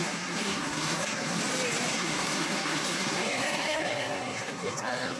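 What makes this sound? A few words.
roller coaster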